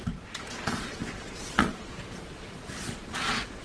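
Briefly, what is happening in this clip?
Wooden rolling pin rolled over the rim of a fluted metal tart tin.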